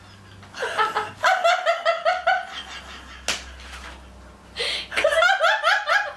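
Two women laughing hard: a long run of breathy, pulsing laughter about a second in, a single sharp tap midway, then another long peal of laughter near the end.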